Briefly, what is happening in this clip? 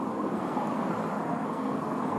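A car passing by on a city street.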